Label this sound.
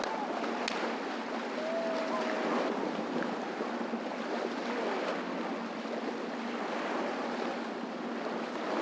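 waves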